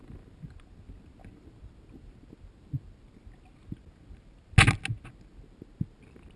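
Speargun fired underwater: one sharp burst of clacks about five seconds in, over a low underwater background with scattered small clicks.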